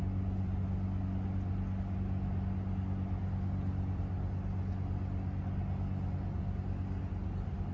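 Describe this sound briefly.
A ship's engine droning steadily as the vessel moves through the harbour, a deep hum with an overtone an octave above.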